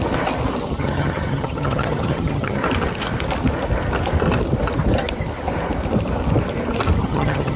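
Bicycle riding along a dirt trail and over a wooden footbridge: tyres crunching and a run of rattling clatters over a steady low rumble.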